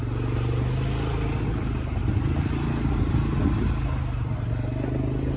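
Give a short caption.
Polaris Sportsman quad bike (ATV) engine running at a steady speed while riding along a gravel track, a constant low drone with little change in pitch.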